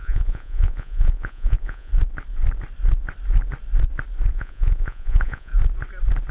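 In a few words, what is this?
footsteps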